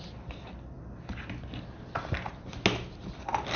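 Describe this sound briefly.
Small plastic drill containers and lids being handled on a tabletop.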